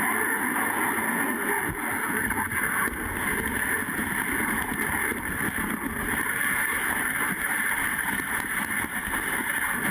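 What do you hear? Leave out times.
Dogsled runners sliding uphill over snow: a steady, loud scraping hiss, with wind rumbling on the microphone.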